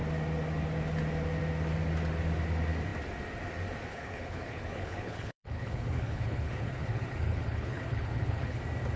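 Shuttle minibus engine running, heard from inside the cabin as a steady low drone with road noise. The sound drops out for an instant just past halfway, then comes back with the engine at a different pitch.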